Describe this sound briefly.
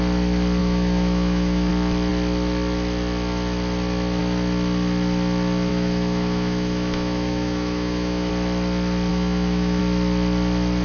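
Steady electrical mains hum, a low drone with a row of overtones that does not change.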